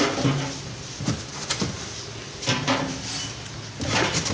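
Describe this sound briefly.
An empty metal power-amplifier case being pulled out of its cardboard carton and set down: rustling and scraping of the packing with scattered knocks of the case.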